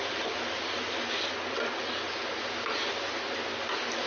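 Date paste cooking in ghee in a nonstick pan, stirred with a wooden spatula: a steady soft sizzle with three sharp knocks of the spatula against the pan, about a second apart.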